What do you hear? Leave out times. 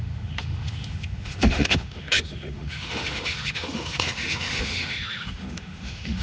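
A bass hitting a topwater soft-plastic frog and being hooked.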